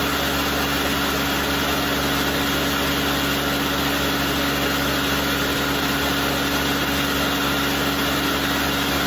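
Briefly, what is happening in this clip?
Countertop blender motor running steadily at one speed, grinding soaked soybeans with water into a slurry.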